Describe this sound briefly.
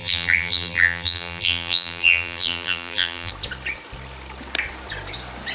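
A pair of Bali mynas calling.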